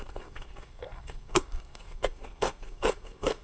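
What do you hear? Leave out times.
Close-miked eating sounds of a person chewing cream pasta and glass noodles: a steady run of wet mouth clicks and smacks.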